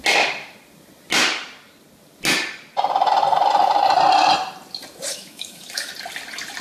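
A cleaver strikes a whole brown coconut held in the hand three times, about a second apart, with sharp cracks. The shell splits and coconut water pours into a ceramic bowl for about two seconds, then drips and trickles more faintly.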